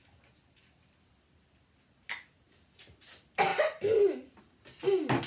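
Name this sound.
voice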